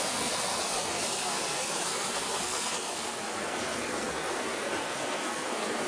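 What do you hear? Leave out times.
Mountain stream cascading down small waterfalls over rocks: a steady rush of water.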